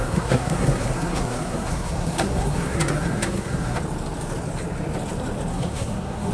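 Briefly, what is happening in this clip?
A vehicle engine running steadily at idle, a low continuous rumble, with a few faint clicks over it.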